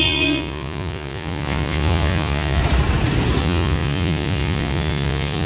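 Road traffic at a busy junction: auto-rickshaw, motorbike and car engines running steadily. A vehicle horn sounds for under a second just after the start, and another horn starts near the end.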